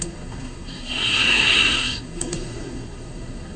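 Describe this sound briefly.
A few sharp computer mouse clicks while a spreadsheet cell is marked.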